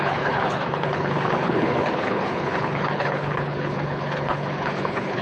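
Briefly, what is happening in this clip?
Tracked armored vehicle's engine running with a steady low drone, with irregular sharp cracks scattered throughout.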